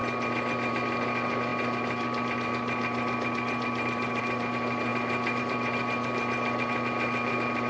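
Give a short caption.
Metal lathe running at a steady speed, its chuck spinning as a small part is turned, with a constant hum and whine that never changes pitch.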